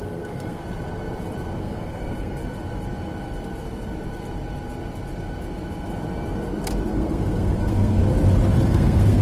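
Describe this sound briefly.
Boeing 737-800's CFM56-7B turbofan engines heard inside the cabin from a window seat over the wing.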